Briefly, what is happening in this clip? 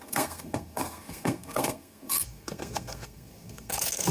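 Steel twist drill bits clicking and clinking against the hard plastic tray of a DeWalt bit case and against each other as they are lifted out one by one.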